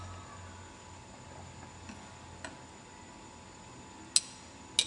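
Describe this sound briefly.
Glass thermometer stirring the water bath and ticking against the glassware: a few faint clicks.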